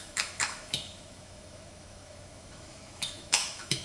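Short, squishy clicks from a bottle of makeup foundation being handled and dispensed: four quick ones in the first second, then three more about three seconds in.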